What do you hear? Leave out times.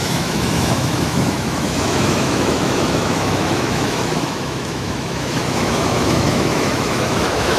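Gulf of Mexico surf breaking and washing up the beach, a steady rushing noise.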